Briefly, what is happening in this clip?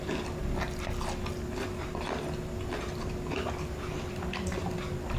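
Close-miked crunching and chewing of crispy deep-fried chicken skin.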